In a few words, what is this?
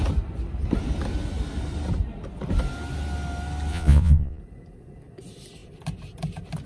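power window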